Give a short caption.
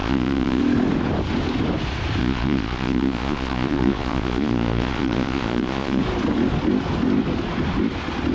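Husqvarna TE 300 two-stroke enduro motorcycle engine running under load, its revs rising and falling unevenly.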